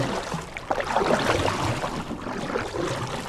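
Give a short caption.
Canoe paddle strokes through river water.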